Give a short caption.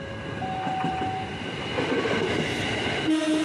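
Level-crossing warning signal sounding an alternating two-note ding-dong.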